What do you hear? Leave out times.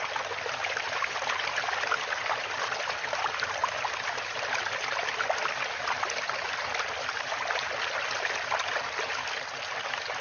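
Steady running water of a babbling stream, a continuous trickling and splashing hiss that holds an even level throughout.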